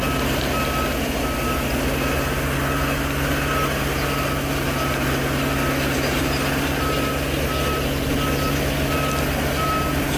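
Reversing alarm on a construction vehicle beeping at a regular pace, over the steady low hum of its diesel engine.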